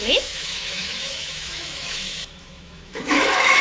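Chicken and potato masala sizzling in a clay pot on a gas burner, a steady hiss. It drops away briefly a little after the middle and returns louder near the end.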